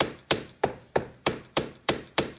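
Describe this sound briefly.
Hammer driving nails into a window frame.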